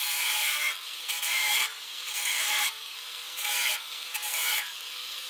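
Angle grinder grinding the steel subframe of a Nissan 370Z in about four passes of roughly a second each, with its steady motor whine carrying on between them. It is cleaning patches down to bare metal, in preparation for welding on reinforcement plates.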